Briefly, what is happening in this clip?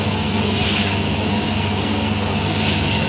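A steady mechanical hum, with a spatula scraping and rubbing through thick muffin batter in a plastic bowl.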